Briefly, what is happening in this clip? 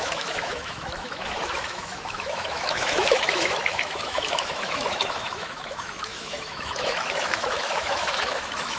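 River current flowing and gurgling around a wading angler, a steady rush of moving water with a few louder swells.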